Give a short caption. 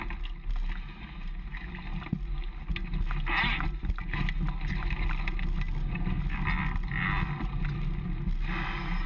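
Single-speed mountain bike ridden over a leaf-covered, rocky trail, picked up through the bike's frame: continuous rumble and rattle of the bike and its knobby tyres on leaves and rock, broken by frequent knocks from bumps.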